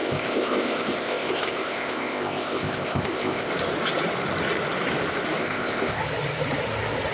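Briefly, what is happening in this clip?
Stream water flowing steadily over stones, with a few faint clicks.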